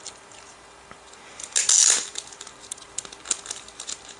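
Thin plastic trading-card sleeve crinkling as the sleeved card is handled, with one loud rustle about two seconds in and scattered small clicks and crackles after it.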